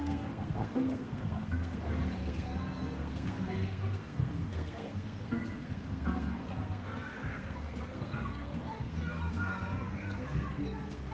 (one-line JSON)
{"title": "Passeig Marítim de Neptú, Grau i Platja, Valencia, España - La vida del Paseo de la Playa de Gandía", "date": "2020-08-16 21:06:00", "description": "Todos los años vamos a dar un paseito por Gandía, es una playa muy turística pero con tal de de estar cerca del mar... me vale!!jejeje Fuimos a coger unos helados y paseando por el paseo marítimo empezamos a escuchar a unos músicos de un hotel tocar Jazz, así que nos paramos a escucharles mientras tomabamos el heladillo. Me ha encantado ese contraste del trasiego de la gente, probablemente muchos ajenos a la música, y sin embargo, había varías personas sentadas fuera del hotel escuchando a los músicos, eramos pocos pero... me hizo disfrutar mucho de ese momento y esa mezcla entre el trasiego y el crear una pequeña burbuja para escuchar solo y únicamente a los músicos. Puedo decir que aunque parezca una tontería... ha sido un momento muy especial para mi... :)", "latitude": "39.00", "longitude": "-0.16", "altitude": "8", "timezone": "Europe/Madrid"}